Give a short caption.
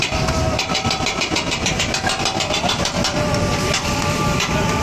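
Metal scraper blade chopping rapidly on a flat iron griddle, cutting chapli kabab and scrambled egg together.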